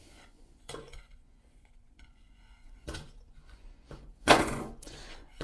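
Hand wire strippers cutting into a black wire's insulation and the insulation being worked off. There are a few small clicks and a short scraping rasp about four seconds in, the loudest sound.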